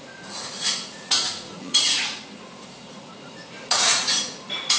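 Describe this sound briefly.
Metal spatula and ladle scraping and clinking against a metal wok as chicken and spices are stirred together.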